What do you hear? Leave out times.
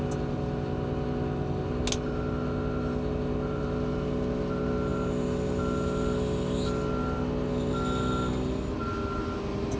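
Cat K-series small wheel loader's diesel engine running steadily, rising and falling in pitch as the machine is worked in hydrostatic drive.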